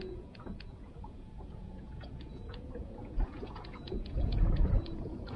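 Small boat rocking on open water, water lapping against the hull, with scattered light ticks and clicks. About two-thirds of the way in, louder irregular low thumps and rumbles take over.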